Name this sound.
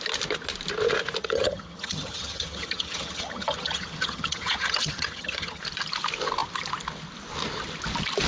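swimming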